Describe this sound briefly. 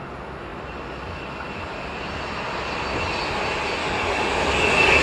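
An NS double-deck electric passenger train (VIRM) approaches and passes, growing loud with a high, slowly falling squeal over the rush of the wheels.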